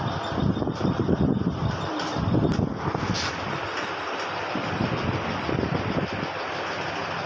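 Hydraulic power pack of a compression testing machine running steadily, its electric motor and pump loading a paver block while the load climbs. A few short sharp clicks come between about a half and three seconds in.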